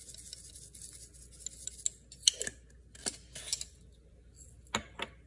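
Garlic salt shaken from a shaker over a bowl: a fine, fast rattle of grains, followed by several sharp clicks and taps of the shaker and fork. Near the end a metal fork clinks twice against the ceramic bowl as the seasoning is mixed in.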